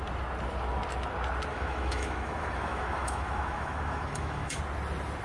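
Steady low outdoor rumble, with a few light clicks of parts being handled under the hood and one sharper click about four and a half seconds in.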